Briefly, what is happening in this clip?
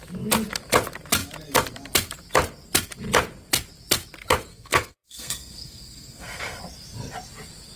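Heavy cleaver chopping water hyacinth stalks on a thick round wooden chopping block: a few scattered chops.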